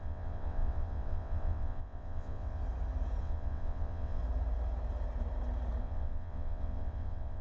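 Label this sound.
train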